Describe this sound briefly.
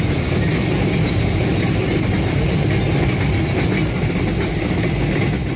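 Container freight train passing.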